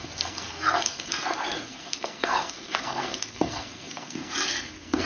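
A metal spoon stirring and scraping thick turmeric panjiri in a steel kadhai, in repeated strokes about once or twice a second. Under it a light sizzle as the edible gum (gond) fries and puffs up in the hot mustard oil.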